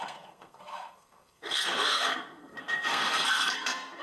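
Cast iron weight plates scraping along a steel barbell sleeve as they are slid by hand, in three rasping pushes with a faint metallic ring.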